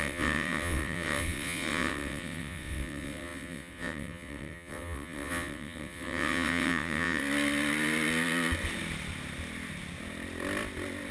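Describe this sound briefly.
Motocross bike engine under race throttle, revving up and easing off again and again as the rider accelerates and shifts, the pitch climbing with each pull.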